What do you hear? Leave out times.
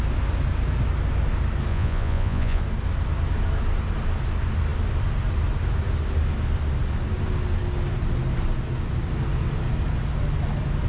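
City bus in motion, heard from inside the passenger cabin.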